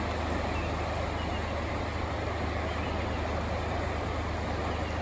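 Floodwater from a river that has burst its banks rushing steadily over flattened grass and debris, a constant low rushing noise.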